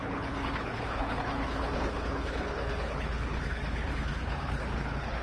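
Motor grader's diesel engine idling steadily, a deep, even rumble.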